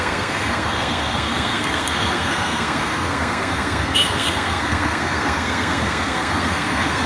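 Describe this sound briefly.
Steady hum of road traffic.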